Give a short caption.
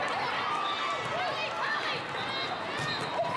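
Indoor volleyball rally: a few sharp ball hits and players moving on the court over a steady din of many shouting voices from players and spectators in a large hall.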